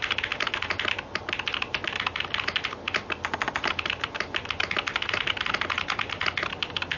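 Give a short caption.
Fast continuous typing on a ZUOYA GMK67 mechanical keyboard with Zion Studios Peri Candy linear switches, modded stabilizers and custom keycaps.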